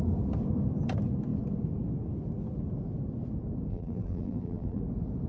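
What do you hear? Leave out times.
Steady low rumble of airliner cabin background noise inside an Airbus A330, with a couple of faint clicks.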